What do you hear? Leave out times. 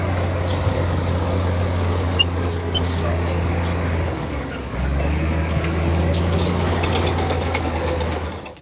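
Heavy diesel engine of earthmoving machinery working under load, its low drone stepping up and down in pitch several times.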